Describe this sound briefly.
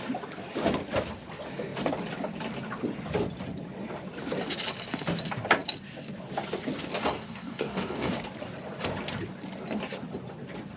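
Irregular knocks and clunks on a fibreglass boat while a line is hauled hand over hand through an overhead pulley, over a steady wash of water and wind.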